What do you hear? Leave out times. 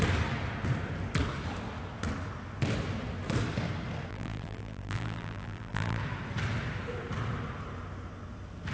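Basketball dribbled on a hardwood gym floor.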